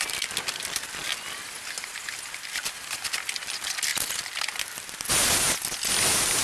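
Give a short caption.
Electric paint sprayer spraying exterior paint onto wood siding: a steady hiss with a faint high whine, switched on and off by the trigger.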